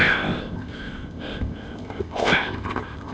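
A man breathing out hard twice, with a grunt-like exhale about half a second in and another about two and a half seconds in.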